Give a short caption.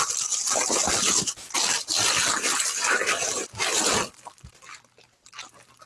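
Packaging crinkling, crunching and tearing as a mailed package is unwrapped by hand.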